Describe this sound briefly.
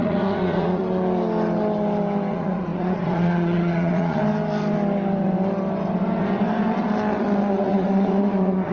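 A pack of Mustang thunder-class race cars running together on a dirt oval, several engines heard at once, their pitch rising and falling as the cars go through the turns.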